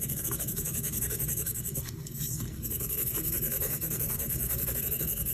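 Coloured pencil shading on paper: a faint, soft, steady scratching as the lead lays down an even tone.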